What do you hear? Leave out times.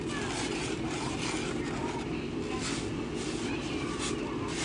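Silicone spatula stirring and scraping granulated sugar and butter around a nonstick frying pan.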